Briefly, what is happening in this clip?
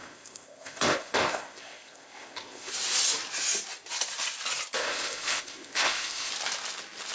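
Unpacking sounds: plastic wrap crinkling and cardboard box rustling as speakers are lifted out, with a few sharp knocks and clacks of the speaker cabinets being handled and set down.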